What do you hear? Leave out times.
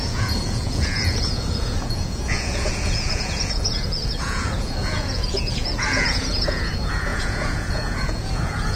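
Crows cawing repeatedly, a string of harsh calls through the whole stretch, with faint high chirping of small birds behind.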